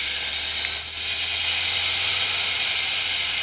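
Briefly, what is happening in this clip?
Inline-four sport motorcycle at speed, heard through its own camera: a loud, steady rush of wind and engine.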